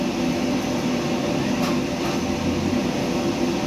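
Steady drone of a commercial kitchen's extraction hood fan over a wok range, with a faint click about two seconds in.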